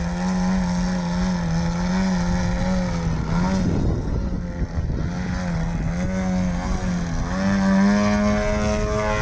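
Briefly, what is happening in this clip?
Engine and propeller of a large radio-controlled aerobatic model plane hovering nose-up, the pitch wavering up and down as the throttle is worked to hold the hover.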